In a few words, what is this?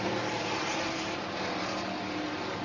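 race car engine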